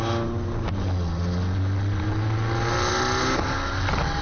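First-generation Ford Focus engine and exhaust under acceleration. The exhaust was cut open, gutted and welded shut by a previous owner, so it sounds loud and sporty. The engine note climbs in pitch, breaking about a second in and dropping again after about three and a half seconds as the revs fall.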